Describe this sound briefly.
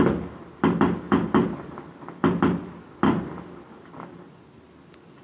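Fireworks going off outside, heard muffled through a closed window.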